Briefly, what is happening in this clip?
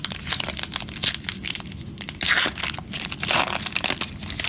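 A Panini Classics football card pack's wrapper crinkling and being torn open.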